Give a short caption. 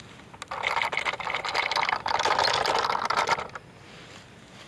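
Handling noise of a die-cast toy rear-loader garbage truck and small plastic toy trash carts on asphalt: many light clicks, taps and scrapes.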